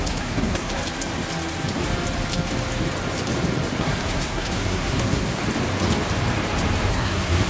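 Heavy rain falling steadily, with scattered close drops ticking. A peal of thunder fades out just after the start.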